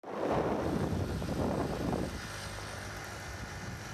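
Small moped engine running as it carries two riders over sand, louder over the first two seconds and then steadier.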